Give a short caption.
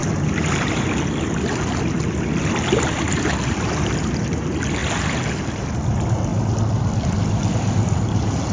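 Distant diesel freight train rumbling past across the river.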